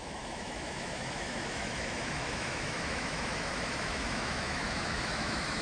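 Waterfall's steady rush of falling water, growing a little louder over the first two seconds and then holding even.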